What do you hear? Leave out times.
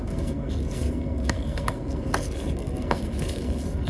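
Small metal repair tools and gloved fingers clicking and scraping against the parts of an opened iPad Pro.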